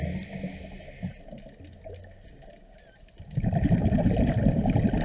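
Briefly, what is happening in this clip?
Scuba diver breathing through a regulator, heard underwater.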